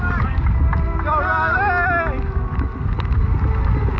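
Wind buffeting the microphone as a steady low rumble, with a voice calling out briefly about a second in.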